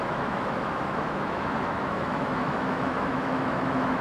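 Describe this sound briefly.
Steady noisy rumble of airport and road traffic.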